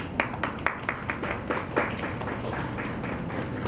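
A small audience applauding: distinct, irregular hand claps, strongest in the first couple of seconds and thinning out towards the end.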